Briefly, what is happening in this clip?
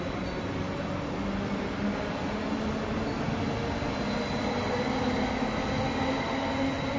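Traction motors of an SBB FV-Dosto double-deck electric train whining, several tones rising steadily in pitch as it accelerates away, over a steady low hum.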